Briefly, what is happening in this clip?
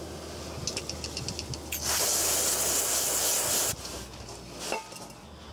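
Aerosol cleaner sprayed through a straw nozzle onto a transmission drain plug.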